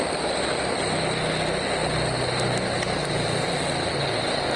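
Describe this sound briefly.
Gas blowtorch burning with a steady roar.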